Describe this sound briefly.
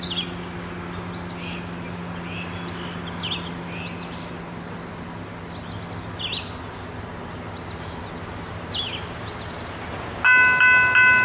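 Birds chirping over a low steady hum.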